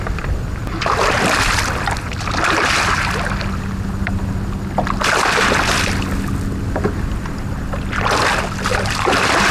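Water sloshing and splashing against a kayak in uneven surges every two to three seconds, the loudest about five seconds in.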